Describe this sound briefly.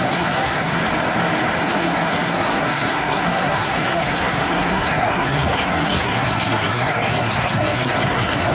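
Kitchen tap running steadily into the sink as vegetables are rinsed under it, over the steady noise of a glass electric kettle heating water.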